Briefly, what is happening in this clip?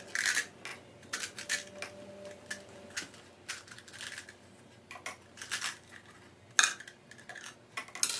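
Small hard-coated candies clicking and clattering against glass jars and a plastic cup as they are handled and dropped in, in irregular scattered clusters of sharp clicks.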